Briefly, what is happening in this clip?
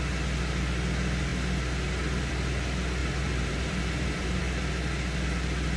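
Steady low mechanical hum with an even hiss, unchanging throughout. It sounds like room background from a running fan or appliance. No distinct snips of the nippers stand out.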